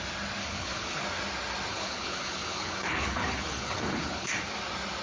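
Metal electrical control cabinet door of a CNC router swung shut with a bang about three seconds in, then a second sharp click about a second and a half later as it is latched, over a steady low hum.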